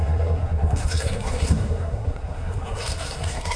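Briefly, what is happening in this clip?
Dometic 310 RV toilet being flushed with its foot pedal pressed all the way down, water rushing into and through the bowl, over a steady low machine hum.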